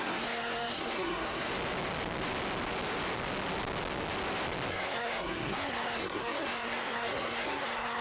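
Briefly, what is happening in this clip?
Electric RC foam airplane heard through its onboard keychain camera's microphone in flight: a loud, steady rush of wind and propeller noise with a faint motor whine.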